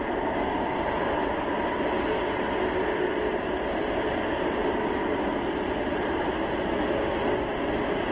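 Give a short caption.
Airbus A380's four Rolls-Royce Trent 970 turbofans running at taxi power as the jet turns and lines up for takeoff: a steady jet rush with several held whining tones.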